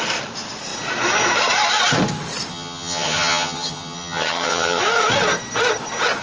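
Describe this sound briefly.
Radio-controlled scale rock crawler driving in short bursts, its motor and gears whining with wavering pitch as it throttles up, and its tires scrabbling and grinding on rock and gravel.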